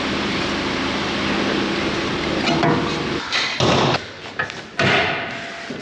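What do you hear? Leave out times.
Hand work on a car on a workshop lift: a series of separate sharp knocks and clicks from tools, parts and trim being handled.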